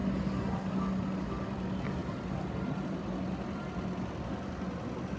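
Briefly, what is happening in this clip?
Heavy vehicle engine running with a steady hum over a rumble.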